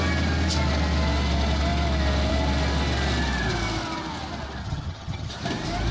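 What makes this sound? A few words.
wheel loader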